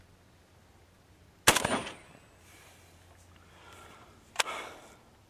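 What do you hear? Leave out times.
M+M M10-762 semi-automatic AK-pattern rifle in 7.62x39 firing four single shots.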